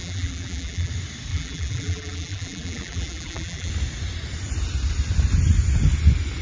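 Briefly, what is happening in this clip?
Firework smoke bombs hissing steadily as they burn and pour out smoke.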